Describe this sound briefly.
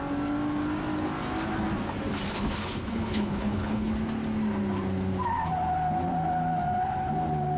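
BMW E36 race car's engine heard from inside the cabin, revving up and dropping back again and again through the corners.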